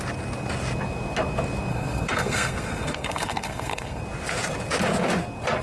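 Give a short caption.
Handling noises from a riding mower's plastic hood and its wiring.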